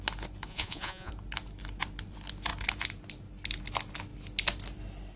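Crinkling and small irregular crackles of a bundled USB-C data cable being handled and its wrapping pulled off by hand.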